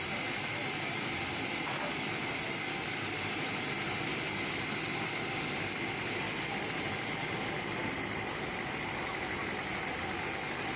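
Sawmill saw and its drive running steadily, a constant loud mechanical drone with a steady whine while the teak log is set on the carriage.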